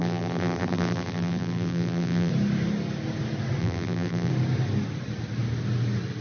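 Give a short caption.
A low, wavering motor hum that swells and eases.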